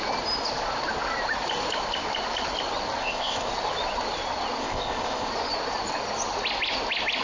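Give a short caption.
Steady rush of a shallow river running over stones, under a thin steady high insect trill.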